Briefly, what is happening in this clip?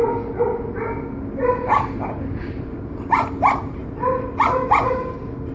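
Dogs barking and yipping repeatedly, sharp short barks often in quick pairs, with a faint steady whine underneath.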